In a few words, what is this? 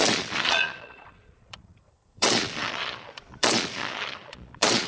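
rifle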